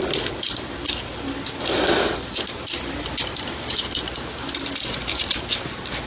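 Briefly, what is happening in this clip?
Small steel parts inside a Ruger Mark IV Target pistol's grip frame clicking and scraping as the hammer, sear, trigger bar and spring are worked into place by hand. There are many light clicks throughout and a few short, soft rushing sounds between them.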